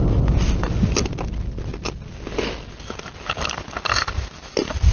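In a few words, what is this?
nuts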